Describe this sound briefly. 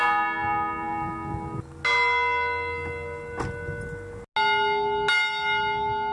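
Church bells tolling slowly.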